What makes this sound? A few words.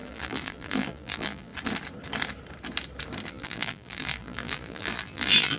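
socket wrench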